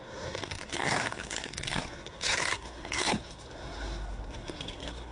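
A small paper label being handled and slid into the bag's card pocket: several short bursts of crinkling and rustling, with a sharp click about two seconds in.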